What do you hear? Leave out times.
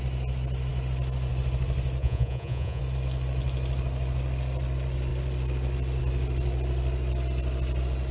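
Kubota U17 mini excavator's three-cylinder diesel engine running steadily as the machine tracks along and works its boom, hauling whole trees over the snow.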